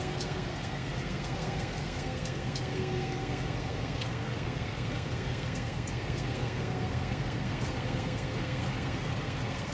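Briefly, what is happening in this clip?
Low steady drone of a passing container ship.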